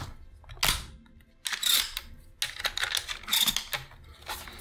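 Semi-automatic 12-gauge shotgun's action being worked by hand: one sharp metallic clack about a second in, then a run of smaller clicks and rattles. This is the bolt-release button being bumped so that a second shell comes off the magazine tube, causing a double feed.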